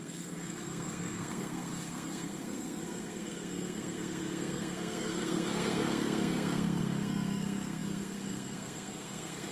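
A motor vehicle engine hums, growing louder to its loudest about six and a half seconds in and then fading, as a vehicle passes.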